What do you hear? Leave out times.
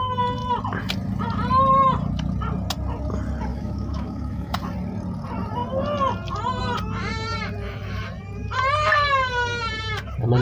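An animal calling over and over in short rising-and-falling cries, about ten of them, several in close pairs, with faint clicks of wet clay being handled.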